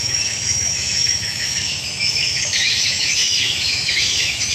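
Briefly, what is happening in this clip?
Insect chorus in woodland.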